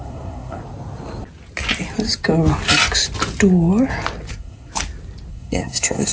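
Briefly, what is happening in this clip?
Footsteps crunching and scraping over rubble, broken plaster and glass littering the floor.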